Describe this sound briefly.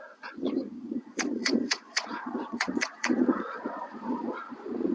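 Footsteps of a horse and its handler walking on a sand-school arena surface: irregular crunching footfalls.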